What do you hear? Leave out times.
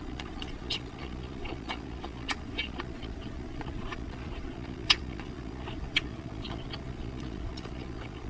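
A person chewing and biting bakso (Indonesian meatballs) and fried tofu pieces dipped in chili sambal, with wet mouth clicks and smacks; a few sharper clicks stand out.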